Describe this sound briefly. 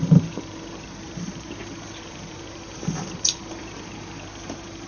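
A man gulping beer from a glass.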